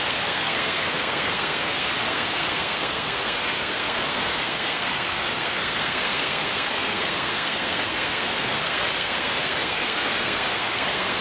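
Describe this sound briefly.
Steady, loud rush of airflow over a camera mounted on an aircraft wing in flight, an even hiss with no change throughout.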